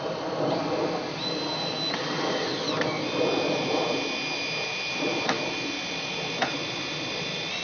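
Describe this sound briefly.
Cordless drill driving a screw up into a wooden beam.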